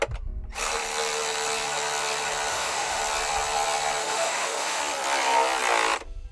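Cordless electric ratchet running for about five seconds, spinning a socket down onto a battery hold-down nut. Its pitch sags just before it stops as the nut tightens.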